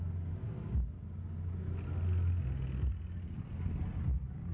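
Bass-heavy car audio system playing, its subwoofers holding low notes that step up and down in pitch a few times.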